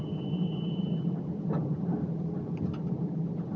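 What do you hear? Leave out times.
Passenger train running, heard from inside the carriage.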